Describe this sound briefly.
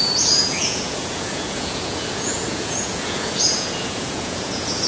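Wild birds calling in woodland over a steady faint hiss.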